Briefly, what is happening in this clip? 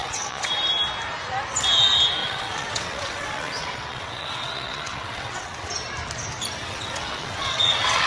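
Indoor volleyball play in a large echoing hall: sneakers squeaking briefly on the sport court several times.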